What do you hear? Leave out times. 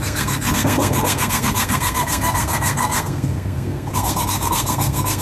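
Coloured pencil shading on paper: faint, quick back-and-forth scratchy strokes.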